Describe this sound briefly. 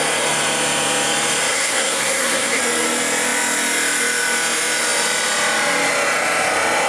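Milwaukee abrasive chop saw at full throttle, its abrasive wheel cutting through steel.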